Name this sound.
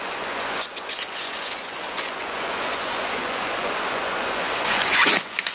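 ferro rod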